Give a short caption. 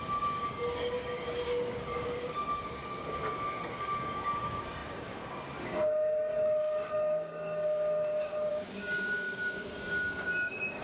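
Heritage tram running on street track, its wheels squealing in long steady tones of shifting pitch over the rumble of running.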